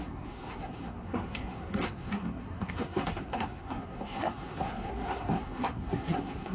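Fabric window curtain being rolled up by hand: faint rustling with small, irregular crinkles and taps, a few of them a little sharper.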